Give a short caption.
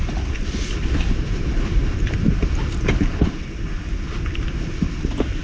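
Water sloshing and splashing in an ice-fishing hole.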